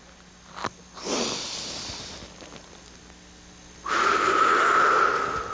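A man breathing deeply and slowly during a breathing exercise: a softer breath about one and a half seconds in, then a longer, louder breath from about four seconds in with a faint whistle to it. A single small click comes just before the first breath.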